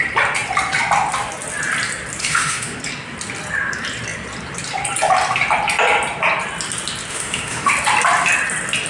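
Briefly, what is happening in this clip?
Tap water running into a washbasin, splashing unevenly as hands work in the stream.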